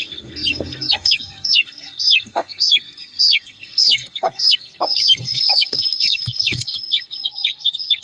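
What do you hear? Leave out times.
Aseel chick peeping.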